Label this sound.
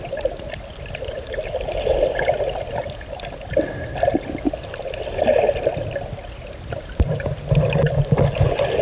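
underwater water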